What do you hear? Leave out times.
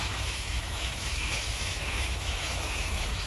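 Water spraying from a garden hose onto the soil of a raised bed: a steady hiss that swells a little now and then as the spray moves, watering in freshly planted seedlings.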